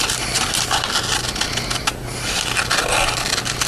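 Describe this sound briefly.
Scissors snipping through wax paper fused with melted crayon, in many short, irregular cuts, with the stiff sheets crinkling as they are turned.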